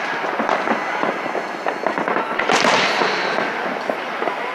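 Fireworks display: scattered sharp bangs and crackles, with a dense run of the loudest ones about two and a half to three seconds in.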